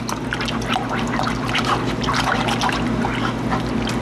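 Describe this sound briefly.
Wire whisk clicking and scraping against a metal saucepan as a milk-and-flour slurry is stirred into hot broth to make gravy.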